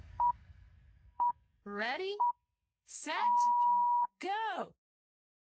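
Interval timer countdown beeps: three short beeps about a second apart, then one long beep of the same pitch marking the end of the exercise interval. Short voice-like sliding sounds come between the beeps.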